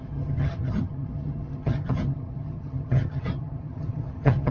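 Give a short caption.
Chinese cleaver chopping chicken thigh into chunks on a wooden cutting board: a series of irregular knocks of the blade on the wood, some in quick pairs.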